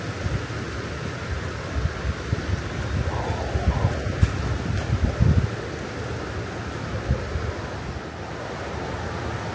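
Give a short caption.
Steady rushing of a shallow river running over a stony bed.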